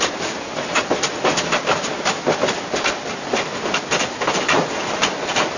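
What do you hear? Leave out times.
Pen writing on paper: faint, quick scratching strokes in runs.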